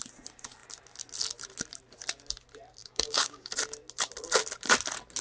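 A 2016 Panini Clear Vision football card pack's foil wrapper being torn open and crinkled by hand. It makes a quick run of sharp crackles that grows denser and louder in the second half.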